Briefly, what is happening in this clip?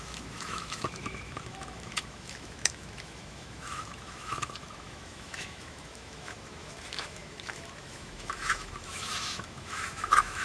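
Hands mixing raw chicken pieces with wet spice paste in a steel bowl and scraping paste off a clay plate: wet squelching and scraping with occasional sharp clicks.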